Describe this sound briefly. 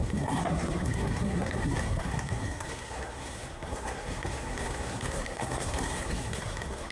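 Fat-tire mountain bike rolling over dry fallen leaves on a dirt trail: steady tire noise and leaf crunch, with many small rattles and knocks from the bike over bumps.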